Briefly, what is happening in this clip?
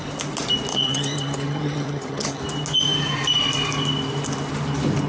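Sulphur-crested cockatoos foraging: scattered sharp clicks and light scrabbling.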